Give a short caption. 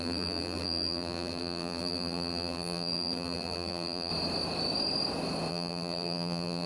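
A steady high-pitched chorus of crickets chirring in evening woods, pulsing evenly.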